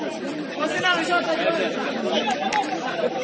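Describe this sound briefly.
Several voices talking and calling out at once, overlapping and indistinct.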